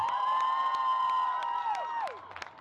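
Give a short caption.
A crowd cheering and whooping, many voices holding a high shout together, with clapping.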